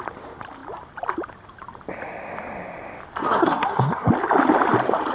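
A hooked Atlantic salmon thrashing at the water's surface, splashing loudly and irregularly from about halfway through.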